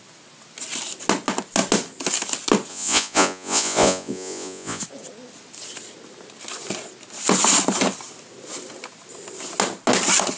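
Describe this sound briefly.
Plastic VHS clamshell cases being picked up, turned over and set down on a wooden floor: irregular clacks and knocks with rustling scrapes in between.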